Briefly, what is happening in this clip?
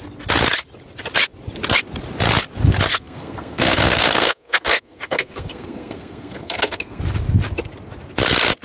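Hand tools and metal fittings clanking and rattling against the forklift's hydraulic hose connections as a hose is worked loose, in irregular sharp knocks and short scrapes.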